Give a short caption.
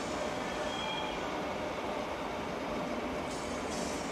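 DB class 103 electric locomotive and its train rolling slowly over the station approach points, a steady rumble growing louder as it comes closer. Its wheels squeal on the curves in high, drawn-out tones that come and go.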